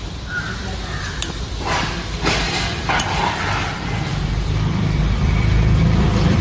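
A few light metallic clicks as a steel circlip is worked into its groove in a rear brake drum hub with circlip pliers. Under them a vehicle engine runs nearby as a low, steady rumble that grows louder in the second half.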